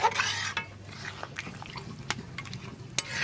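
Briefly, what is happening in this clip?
A metal spatula stirs chicken curry in its gravy in a metal kadai, scraping through the pieces and clinking sharply against the pan a few times.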